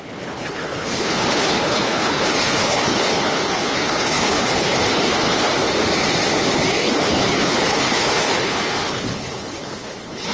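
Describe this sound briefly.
Choppy sea waves washing and wind buffeting the microphone.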